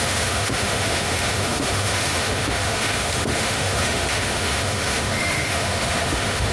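Ground pork sizzling in a frying pan while a wooden spoon stirs it, with a few short knocks of the spoon against the pan.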